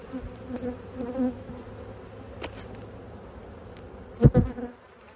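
Honeybees buzzing over an open hive, with single bees flying close past now and then. About four and a half seconds in, two loud knocks as a wooden hive box is handled.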